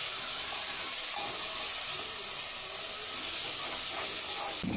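Mutton pieces sizzling in hot fried masala in an aluminium pressure cooker while a steel spoon stirs and scrapes them, with a click about a second in. A low thump near the end is the loudest sound.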